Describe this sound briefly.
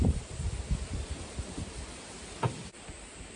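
Bungee cord being worked through the deck fittings of a plastic kayak.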